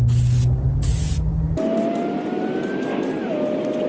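Aerosol can of shellac spraying in short hissing bursts, twice in the first second and a half, over a low steady hum. A little under two seconds in the sound changes abruptly to a steady rushing noise with a slowly falling whine.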